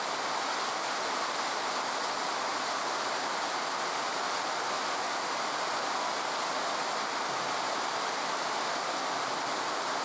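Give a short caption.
Torrential rain pouring down in a loud, steady, unbroken hiss.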